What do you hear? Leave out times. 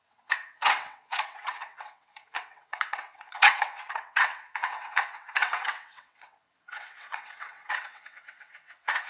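Hard plastic clicking and rattling as a toy tipper truck is handled and a thin metal axle is pushed through the holes in its plastic chassis.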